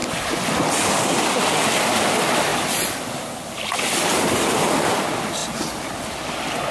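Surf washing onto the shore, swelling and easing twice, with wind buffeting the microphone. A single brief click about three and a half seconds in.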